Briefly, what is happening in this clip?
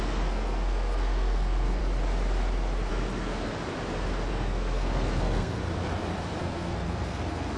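Rushing, churning canal water and boat wakes, over a steady low rumble from a center-console boat's outboard engine.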